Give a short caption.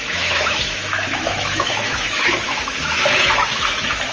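Kitchen tap running steadily into a sink while dishes are rinsed under the stream by hand, the water splashing off a wooden spoon and a glass.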